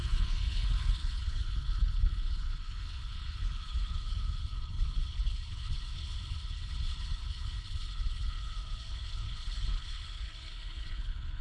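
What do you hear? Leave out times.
Radio-controlled autogyro's motor and propeller droning in flight, the pitch shifting up and down several times, over heavy wind buffeting on the microphone.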